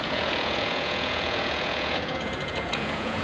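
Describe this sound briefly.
Automatic welt (bone) pocket sewing machine running through its cycle.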